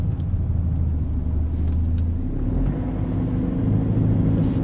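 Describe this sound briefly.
Cabin noise of a Mercedes-Benz car being driven.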